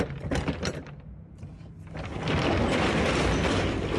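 Roll-up rear door of a Morgan box truck: a few metal clacks as the latch is worked in the first second, then the door rattling loudly for about two seconds as it rolls up.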